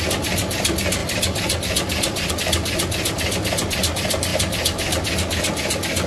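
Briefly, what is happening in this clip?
Homemade two-cylinder steam engine running at a steady speed, its pistons and valves beating out a fast, even rhythm of chuffs and knocks.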